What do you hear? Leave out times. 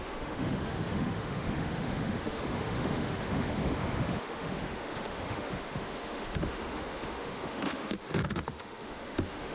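Steady rush of a whitewater river, with wind and handling noise on the camera's microphone.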